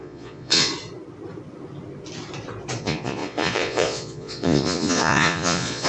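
Plastic water bottle being twisted and crushed by hand, giving a sharp click about half a second in and then a long run of crackles and crinkles. Noodles are slurped alongside about halfway through.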